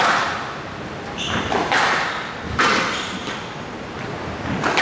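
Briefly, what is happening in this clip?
Squash rally.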